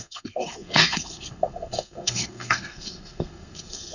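Light handling noises on a craft table: scattered small taps and rustles as supplies are moved and a squeeze bottle of white glue is picked up and used, with one sharp click about a second in that is the loudest sound.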